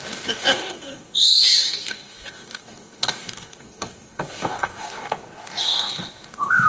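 Harlequin macaw giving three short high calls, the loudest about a second in, and a brief whistle near the end, with light clicks of its claws and beak on a plastic pet carrier as it climbs inside.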